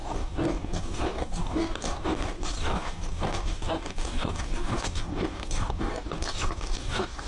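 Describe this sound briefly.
Close-up crunching and chewing of mouthfuls of shaved ice, a dense run of sharp crackles.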